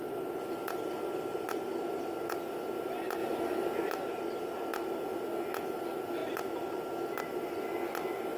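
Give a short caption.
Tenya TIG250PC welder in cold TIG mode, pulsing its arc automatically.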